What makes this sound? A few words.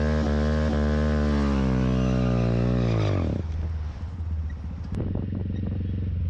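motorcycle engine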